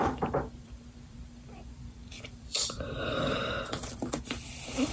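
Handling of a gift package: a few faint rustles, a sharp click a little under three seconds in, then about a second of soft rustling.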